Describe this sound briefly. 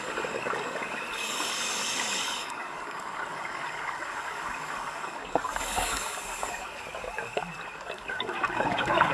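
Scuba divers breathing through regulators, recorded underwater: a continuous bubbling gurgle of exhaled air.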